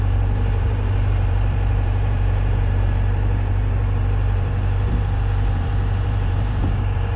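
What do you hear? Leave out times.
Diesel engine of an Ingersoll Rand Titan 3870 wheeled asphalt paver running steadily with a strong low hum as the paver drives slowly.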